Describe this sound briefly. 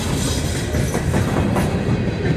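Empty coal cars of a long freight train rolling past close by: a steady rumble and rattle, with the wheels clacking over the rail joints.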